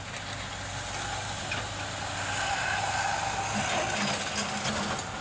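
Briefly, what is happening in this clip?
Diesel engines of a Komatsu PC200 excavator and passing trucks running steadily, with a low hum underneath.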